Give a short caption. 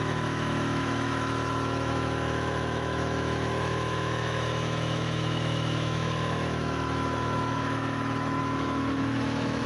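Tiller-steered outboard motor pushing a small inflatable boat, running steadily at an even throttle.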